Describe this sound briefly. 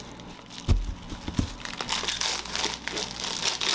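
Irregular scraping, crunching and crackling of food-preparation handling at a snack shop's counter.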